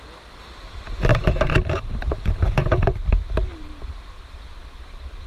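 A burst of knocks and rubbing from a small action camera being handled and jostled close up, over the steady rush of a forest stream.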